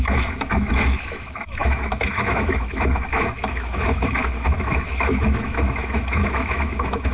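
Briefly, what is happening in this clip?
Water splashing and slapping against the hull of an Optimist sailing dinghy under way, a steady rush broken by many irregular knocks and slaps.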